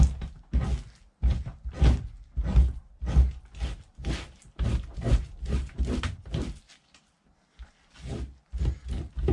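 Repeated short strokes of a knife fleshing a raccoon hide, about two scraping pushes a second. They stop briefly about six and a half seconds in, then a few more follow.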